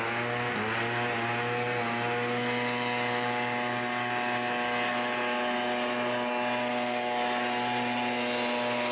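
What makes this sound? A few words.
engine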